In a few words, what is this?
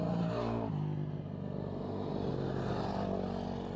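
vehicle engine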